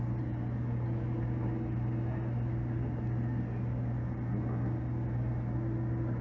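A steady low hum over a background hiss, unchanging and without any distinct knocks or clicks.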